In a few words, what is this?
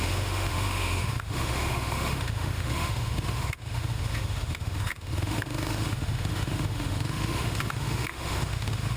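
dirt bike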